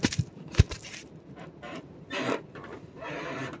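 Handling noise: a few sharp knocks and clicks in the first second as the phone camera is moved, then soft rustles and swishes of stretch spandex fabric being lifted and held up.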